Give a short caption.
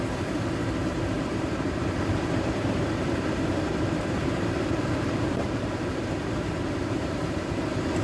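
Steady low rumble and hiss of a gas burner heating spiced broth simmering in a carbon-steel wok.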